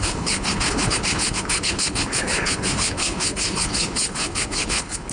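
Paintbrush bristles scrubbed rapidly back and forth over a freshly flocked dashboard, brushing off the loose excess flock fibres in fast, even scratchy strokes, several a second.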